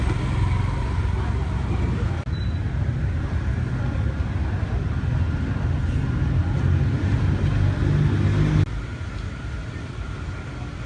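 Street traffic with motorbike engines running and passing, a steady low rumble that drops abruptly near the end.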